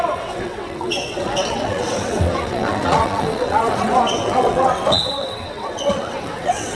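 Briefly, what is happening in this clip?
A basketball bouncing on a gym's hardwood court amid players' and spectators' voices and shouts, in a large echoing gymnasium.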